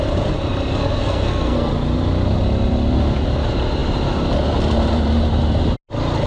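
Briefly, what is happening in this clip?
Motorcycle engine running steadily under way, with some rising and falling in pitch.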